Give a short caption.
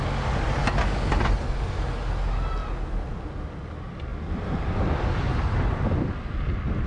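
City street traffic.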